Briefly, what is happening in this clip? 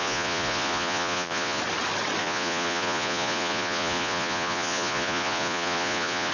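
Small waterfall cascading over rocks into a stream: a steady, loud rush of splashing water close by.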